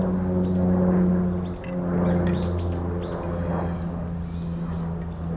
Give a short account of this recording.
At Takano Shrine in Ritto City, Shiga Prefecture, Japan, we can hear wind blowing through high trees in the sacred grove; noisy aircraft, traffic, and other human sounds; several species of birds; and the clatter of wooden prayer tablets that hang near the main sanctuary.